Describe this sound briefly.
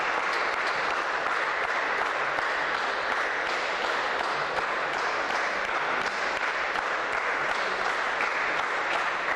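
A group of people applauding, clapping their hands steadily without a break.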